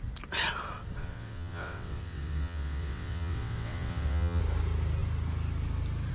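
A car engine running with a low, steady rumble. It grows louder over a few seconds, is loudest about four to five seconds in, then eases slightly.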